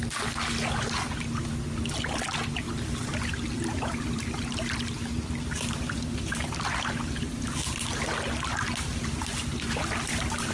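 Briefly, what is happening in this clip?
Water splashing and sloshing irregularly as a person wades waist-deep in a stream and works her arms in the water.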